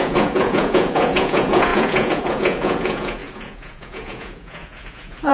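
Lightweight model balls rattling rapidly against each other and their container as it is agitated to add energy. The rattle is dense for about four seconds, then thins out and dies away.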